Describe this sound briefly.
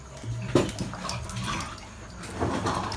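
A dog scuffling about during play on a tiled floor: irregular rustling and short noisy bursts.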